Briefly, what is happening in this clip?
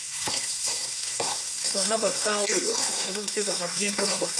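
A wooden spoon stirs and scrapes sliced onions frying in oil in a pot, with a steady sizzle and repeated knocks of the spoon against the pot. A wavering pitched sound runs under much of it.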